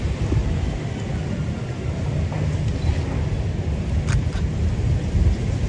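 Wind buffeting the microphone: a steady low rumble that rises and falls a little.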